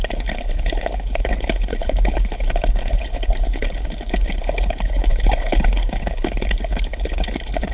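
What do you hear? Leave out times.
Underwater ambient noise: a steady low rumble with constant fine crackling clicks.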